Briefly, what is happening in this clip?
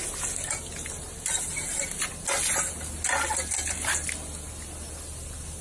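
A dog laps and snaps at the water jet of a paw-pedal dog water fountain: wet clicks, slurps and splashes in an irregular run.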